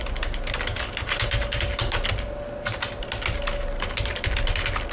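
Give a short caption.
Typing on a computer keyboard.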